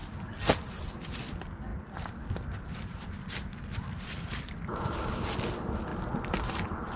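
Footsteps and light handling noises: irregular soft clicks and rustles, with one sharper click about half a second in, over a steady low rumble. A steady hiss joins about four and a half seconds in.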